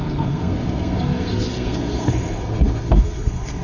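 Two sharp knocks about a third of a second apart, about three-quarters of the way in, over a steady low hum on a fishing boat.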